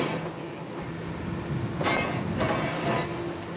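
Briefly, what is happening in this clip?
High-reach demolition excavator's engine and hydraulics running steadily while its crusher jaws bite into the concrete of a tower block's upper floor.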